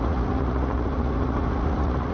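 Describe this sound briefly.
Robinson R44 helicopter's piston engine and rotors running steadily in flight, heard inside the cabin.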